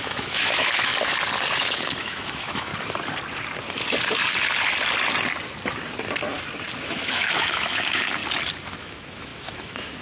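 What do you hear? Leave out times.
Liquid fertilizer solution poured onto dry soil at the base of brinjal plants as a root drench, splashing and trickling.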